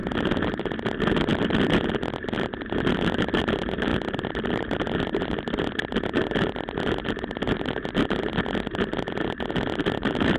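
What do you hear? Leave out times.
A mountain bike riding fast over a rough dirt trail, heard from a camera mounted on the bike: a steady rush of wind and tyre noise on the microphone, with constant small rattles and knocks from the bike.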